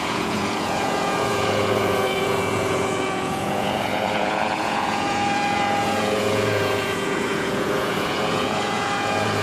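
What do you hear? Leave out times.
Devil 380 radio-controlled helicopter in aerobatic flight: a steady whine of motor and rotor blades whose pitch rises and falls as the helicopter manoeuvres and passes.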